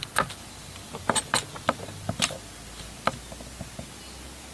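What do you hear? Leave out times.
Santoku knife chopping garlic on a wooden cutting board. A few separate knocks come first.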